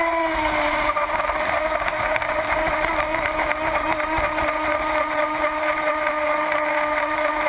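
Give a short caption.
Electric motor of a radio-controlled Miss Geico racing boat whining as the boat runs across the water, with the hiss and splash of the hull, heard close up from a camera on the hull.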